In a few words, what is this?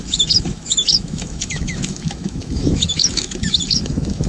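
birds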